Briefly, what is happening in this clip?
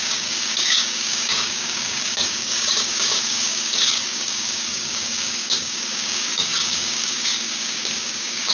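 Chopped cabbage, onion and scallions sizzling in a hot steel wok, with a metal spatula scraping and clicking irregularly against the wok as the vegetables are stir-fried.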